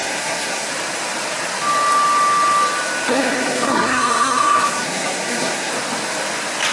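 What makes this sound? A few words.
electric train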